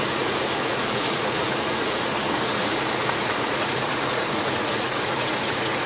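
Chicken curry cooking in a pan on a gas stove: a steady sizzling hiss. About three and a half seconds in it changes to a lighter crackle as the thinned curry bubbles at a boil.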